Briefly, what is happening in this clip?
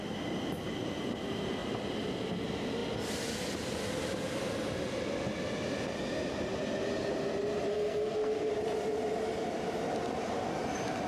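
A metro station escalator running during a ride down, a steady mechanical rumble and rattle.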